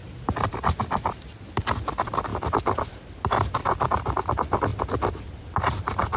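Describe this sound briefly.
Dry wheat ears being rubbed hard between the palms to dehusk them.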